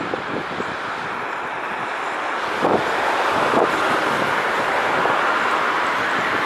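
Boeing 737 jet engines on the landing rollout, a loud steady rushing roar that swells about two and a half seconds in and holds, with wind buffeting the microphone.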